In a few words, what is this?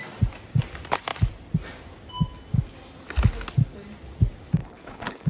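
shopping cart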